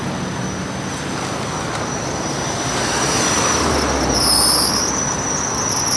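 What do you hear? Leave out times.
Road traffic on a busy city avenue.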